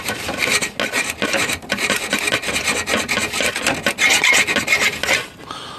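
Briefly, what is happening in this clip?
Flat hand file rasping paint off a GY6 scooter's metal frame down to bare metal for a ground-wire contact, in short repeated strokes.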